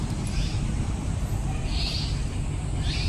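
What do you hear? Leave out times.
A bird calling repeatedly in short, high calls, four of them, over a low steady rumble.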